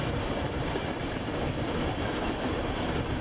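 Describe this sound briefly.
ČD class 749 diesel locomotive running close by, a loud steady engine drone, with train wheels clattering on the rails.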